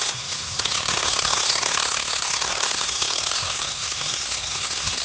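Ridgid cordless impact driver hammering rapidly as its bit bores into a galvanized steel greenhouse pole. It runs loud and steady, easing briefly about half a second in.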